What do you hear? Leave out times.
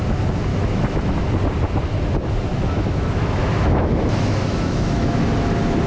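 Wind buffeting the microphone of a center-console boat running on a plane, over the steady drone of its outboard motor and rushing water.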